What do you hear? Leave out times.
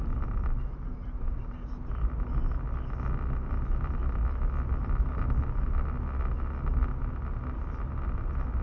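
A car driving steadily along a road, its engine and tyres making a continuous low rumble.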